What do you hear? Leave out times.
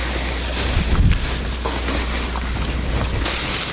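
Wind buffeting a body-worn camera's microphone over the rustle of tall grass and gear as soldiers push through vegetation on foot, with occasional louder brushes and knocks.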